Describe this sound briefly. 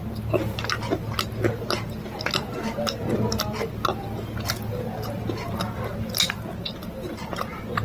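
A person chewing crunchy food close to the microphone.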